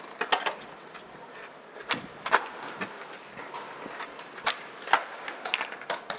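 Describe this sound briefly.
Skateboards rolling over smooth stone paving, a steady hiss of wheels broken by about a dozen sharp clacks of tails popping and boards landing at irregular intervals.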